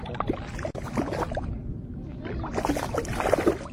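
A small hooked rainbow trout thrashing at the water's surface against the bank, splashing in short bursts, with a longer spell of splashing about three seconds in as it is lifted out on the line.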